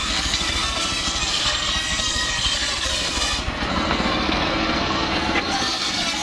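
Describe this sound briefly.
Homemade engine-driven circular saw bench running steadily as its blade rips lengthwise through teak logs.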